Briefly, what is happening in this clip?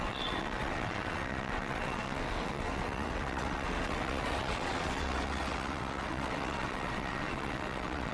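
Scania diesel engine of a Modasa Zeus 3 double-decker coach running as it drives off down the street, mixed with city traffic noise.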